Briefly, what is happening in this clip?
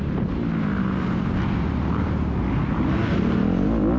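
Dirt bike engine heard from the rider's helmet while racing an arenacross track, revving up and dropping back over and over through the corners and jumps.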